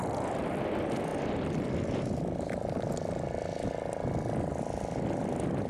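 A motor's steady drone over a constant low rumble, its pitched hum growing more distinct about one and a half seconds in.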